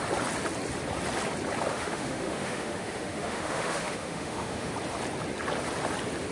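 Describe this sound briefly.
Shallow seawater and surf rushing steadily, with wind on the microphone and the splashing of legs wading through the water; two louder splashes stand out.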